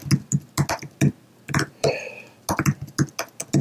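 Typing on a computer keyboard: irregular, separate key clicks in short runs as a password is entered twice.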